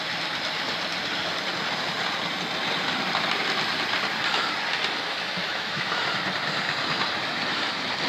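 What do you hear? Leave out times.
Several Hornby OO gauge model trains running around a layout: a steady whirr and rattle of small motors and wheels on the rails, with a few faint clicks over the track.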